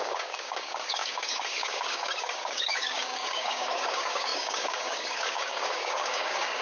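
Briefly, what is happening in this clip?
Small hard wheels of a pushed cart or rolling luggage rattling and squeaking over concrete paving, a fast run of clicks that goes on throughout.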